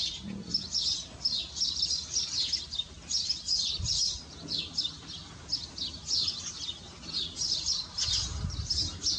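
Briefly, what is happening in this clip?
Weaver birds chattering: a dense, fast stream of high chirps and buzzy notes.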